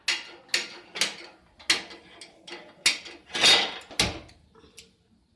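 A gas stove burner being lit with a handheld spark lighter: a run of sharp clicks roughly half a second apart, with one longer scrape about two-thirds of the way through that is the loudest sound.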